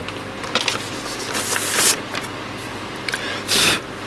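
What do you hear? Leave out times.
A 12-inch vinyl record and its card sleeve being handled: a string of short rustles and light clicks and scrapes.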